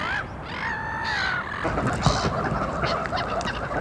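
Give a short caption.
Gulls and ducks calling.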